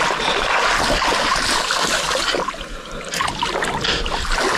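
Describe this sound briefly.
Shallow water splashing and sloshing as a wire-mesh crab trap is hauled through it by its rope, with wading in the creek.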